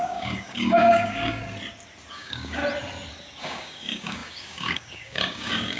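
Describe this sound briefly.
Several domestic pigs calling in short, irregular grunts.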